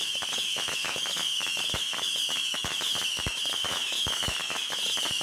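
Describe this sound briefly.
Consumer fireworks firing: a dense, irregular run of cracks and pops from shots and crackling effects, over one continuous high-pitched whistle.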